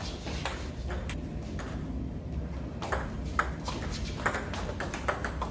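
Table tennis rally: the celluloid-type ball clicks sharply off the players' bats and bounces on the Donic table, a quick irregular run of about two clicks a second.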